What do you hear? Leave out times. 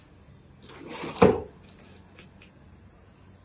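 Cardboard box being forced open with a screwdriver: the blade stabbing through the packing tape and the cardboard tearing.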